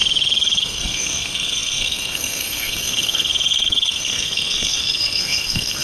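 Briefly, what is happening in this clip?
Night insect chorus of crickets and bush crickets chirping in a steady rhythm.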